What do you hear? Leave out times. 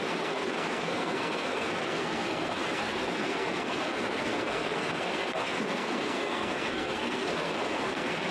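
Shallow, rocky stream running steadily over and between stones: an even rush of water that never lets up.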